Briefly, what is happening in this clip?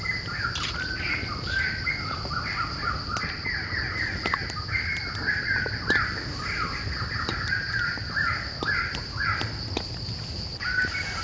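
Forest ambience: birds calling in quick trains of short notes, over a steady high-pitched insect drone.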